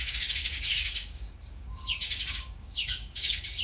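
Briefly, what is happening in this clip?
Small birds chirping, many short high calls in quick succession.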